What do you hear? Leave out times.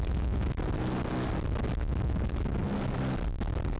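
3W gasoline engine of a giant-scale RC model plane running in flight, heard loud and close from a camera mounted on the airframe, together with heavy wind rush. The engine note shifts up and down again and again as the throttle changes.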